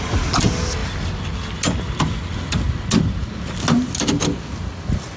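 Sharp clacks and knocks from a vintage car's folding soft-top frame as its hinged steel bars are worked and folded down, about eight irregularly spaced knocks.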